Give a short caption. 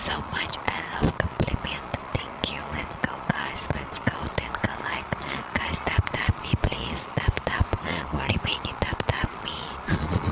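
ASMR whispering close to a microphone, with many short, sharp mouth clicks and lip smacks throughout.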